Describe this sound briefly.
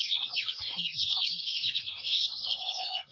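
Chickens in a poultry yard.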